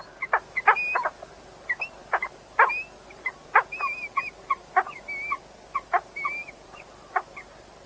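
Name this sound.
bird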